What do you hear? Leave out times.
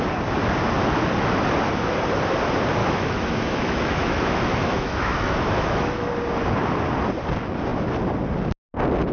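Heavy wind rushing over the microphone of a skydiving instructor's handheld camera during a tandem parachute descent.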